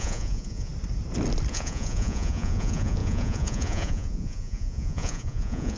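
Giant Glory downhill mountain bike rolling over a dirt jump line, heard from a GoPro on the rider: a steady rumble of wind and tyres on dirt, with several knocks and rattles from the bike over bumps and jumps.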